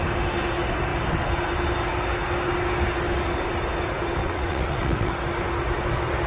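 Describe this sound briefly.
Airbus A380's four Engine Alliance GP7200 turbofans running at low power as the airliner taxis and lines up on the runway.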